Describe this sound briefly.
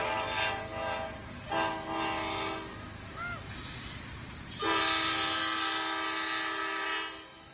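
Train air horn sounding three blasts, each a chord of several tones.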